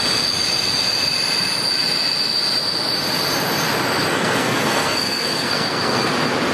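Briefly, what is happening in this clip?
FS D345 diesel locomotive hauling a container freight train: the engine drone grows as it approaches and passes.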